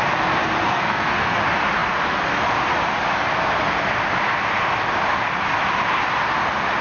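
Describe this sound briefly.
Dense motorway traffic of heavy lorries and cars passing at speed: a steady, unbroken wash of tyre and engine noise.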